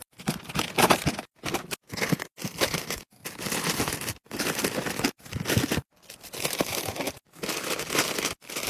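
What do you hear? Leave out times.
Plastic and foil candy packaging crinkling and rustling in short, irregular bursts as packs are handled and set into a cardboard box.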